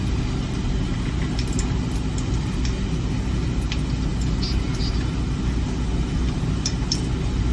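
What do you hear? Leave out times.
Range hood fan running with a steady low rumble and hum. A spoon clicks faintly against a plastic bowl a few times.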